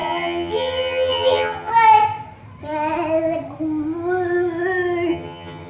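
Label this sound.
child singing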